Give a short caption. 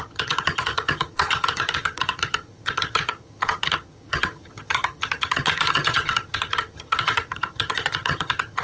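Fast, continuous typing on a Massdrop Ctrl High-Profile mechanical keyboard with Holy Panda tactile switches lubed with Krytox 205g0 and GMK doubleshot ABS keycaps. The board sits directly on a hard desk with no desk mat. Dense run of keystrokes with a few brief pauses.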